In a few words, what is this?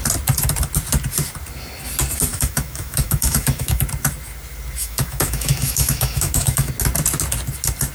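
keyboard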